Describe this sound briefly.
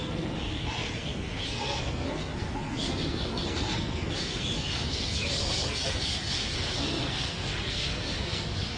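Several songbirds chirping and singing together in a busy chorus of short high chirps and trills, over a steady low rumble.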